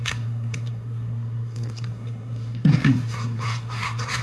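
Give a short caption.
Metal spoon stirring and scraping against a ceramic bowl, mixing yogurt into a thin batter.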